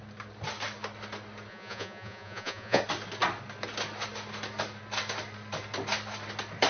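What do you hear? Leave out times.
Irregular sharp clicks and knocks of a Nerf battle: blasters being primed and fired, and foam darts hitting furniture and boxes.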